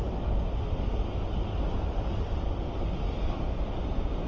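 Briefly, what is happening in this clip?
Wind buffeting the microphone over the steady rush of choppy water from a power plant's warm-water outflow current.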